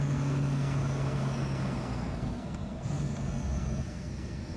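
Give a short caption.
Vehicle engine and road noise heard from inside the cabin while driving.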